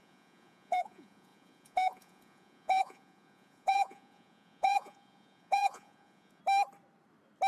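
A man imitating a barbet's call with his voice: nine short, identical pitched notes, evenly spaced about one a second.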